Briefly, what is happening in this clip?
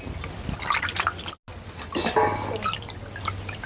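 Water splashing and dripping in a steel plate as cut pieces of fish are washed and rubbed by hand.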